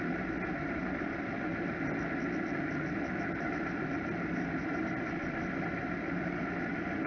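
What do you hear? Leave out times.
Offshore powerboat engines idling, a steady, even drone that holds the same pitch throughout.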